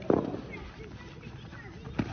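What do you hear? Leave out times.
Men's voices calling out across a tape-ball cricket game.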